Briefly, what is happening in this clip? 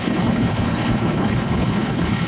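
Kubota BX25 compact tractor's three-cylinder diesel running steadily as it drives.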